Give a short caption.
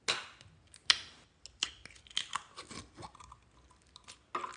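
Clear pink slime with foam pieces being squeezed and pulled by hand out of its plastic jar and dropped into a tub of mixed slime: irregular wet squelching and crackling pops.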